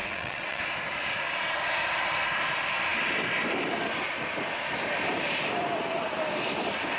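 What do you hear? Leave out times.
Airbus A320-211's CFM56-5A turbofan engines running at taxi power as the airliner taxis past: a steady rushing jet noise with a high whine layered on top.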